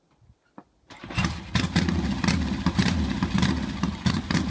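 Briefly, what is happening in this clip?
A Triumph 650 parallel-twin motorcycle engine with dual AMAL carburettors and dual exhausts.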